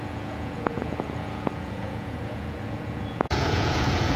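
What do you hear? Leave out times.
Steady low background hum with a few short, sharp clinks of plates and cutlery.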